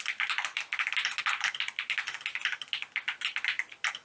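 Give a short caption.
Steady fast typing on a mechanical keyboard fitted with Gateron Baby Kangaroo tactile switches: a dense run of keystroke clacks with a few short pauses.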